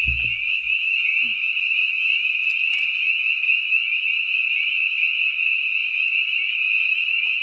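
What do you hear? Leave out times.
A dense chorus of frogs calling steadily, a continuous high-pitched peeping.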